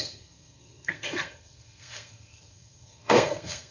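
A baking dish of ribs is slid into an oven with a few short scrapes and knocks. About three seconds in, the oven door shuts with a single loud bang.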